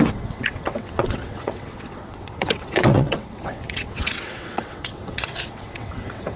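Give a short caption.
A bunch of keys jingling in the hand, with scattered sharp clicks and knocks of handling.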